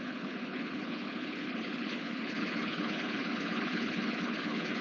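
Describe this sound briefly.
Heavy truck's engine running steadily.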